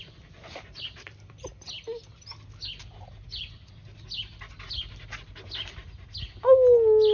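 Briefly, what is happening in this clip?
Siberian husky puppy howling.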